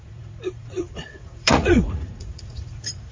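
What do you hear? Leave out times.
Scattered clinks and knocks of hand tools on metal in a car's engine bay as the air-conditioning lines are taken off the compressor.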